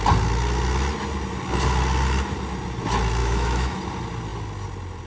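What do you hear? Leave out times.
Diesel tractor engine working hard under heavy load, trying to drag a loaded sugarcane trolley that is stuck in soft ground.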